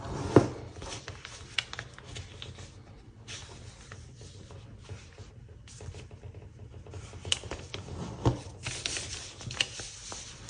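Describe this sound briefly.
A sheet of paper being folded by hand into a paper airplane on a tabletop: rustling and crinkling as it is turned and creased, with short scrapes of fingers running along the folds.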